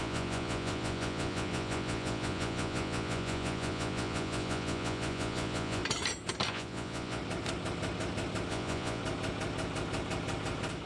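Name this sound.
boat engine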